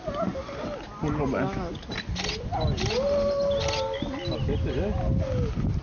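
Grey wolf howling: one long, steady howl that starts about three seconds in, holds for nearly three seconds and sags slightly in pitch as it ends.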